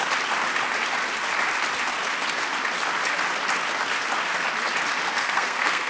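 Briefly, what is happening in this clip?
Audience applauding.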